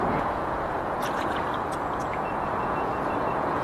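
Steady low background hiss of the open air, with a few faint clicks about a second in.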